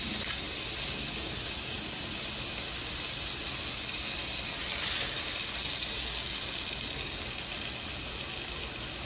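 Turkey burger patties sizzling steadily in olive oil and butter in a frying pan, with one short click about half a second in.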